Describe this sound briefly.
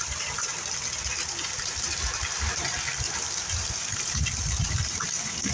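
Heavy rain falling steadily, a constant hiss, with uneven low rumbles of wind gusting on the microphone.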